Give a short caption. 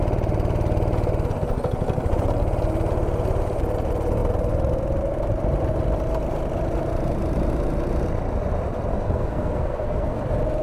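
Go-kart's small petrol engine running while the kart is driven round the track, loud and close, its pitch rising and dipping a few times as the throttle changes.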